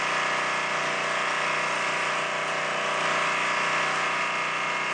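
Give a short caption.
Duromax XP2700PWS pressure washer's 5 HP gas engine running steadily under load, with the hiss of the high-pressure spray rinsing foam off a car.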